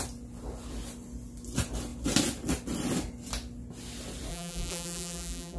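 A small knife slitting the packing tape on a cardboard shipping box, with clicks and scrapes of the blade on the cardboard. About four seconds in, a steady scraping hiss as the box is slid and turned on the table.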